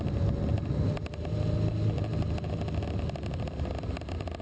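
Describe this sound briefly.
Motorcycle engine running under way with wind noise on the bike-mounted microphone.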